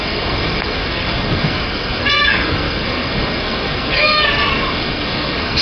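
Cat meowing three times, about two seconds apart, each call falling in pitch. A single sharp click about a second in.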